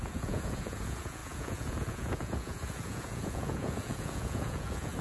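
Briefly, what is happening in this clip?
Wind buffeting the microphone, a gusting low rumble, with the wash of sea water beneath it.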